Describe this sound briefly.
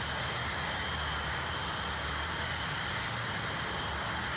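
Blue Angels F/A-18 Hornets' jet engines running as the jets taxi, a loud steady rush with a high-pitched turbine whine over it.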